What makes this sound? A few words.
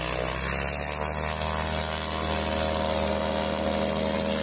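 ultralight aircraft engine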